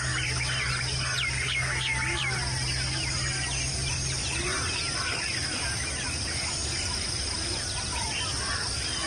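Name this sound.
birds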